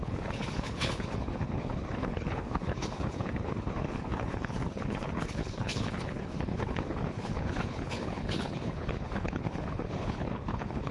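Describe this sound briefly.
Express passenger train running at speed, heard from on board: a steady rush of wind and running noise.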